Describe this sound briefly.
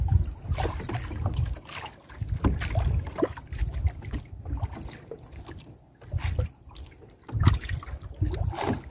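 Nylon gill net being handled as fish are worked free of the mesh: scattered clicks and rustles, over a gusty low rumble of wind on the microphone.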